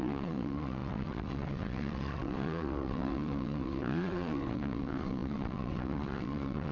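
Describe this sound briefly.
Dirt bike engine ridden hard, its pitch climbing and dropping over and over as the rider twists the throttle and shifts. Heard close up from an onboard camera.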